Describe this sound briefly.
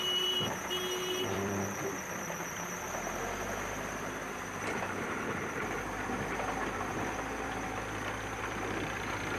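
JCB backhoe loader's diesel engine running under work.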